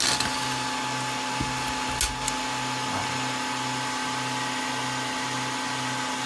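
Steady hum of a running fan with a faint regular pulse. Two sharp clicks about two seconds apart, shortly after the start, as a utility knife and a printed plastic part are handled on a wooden workbench.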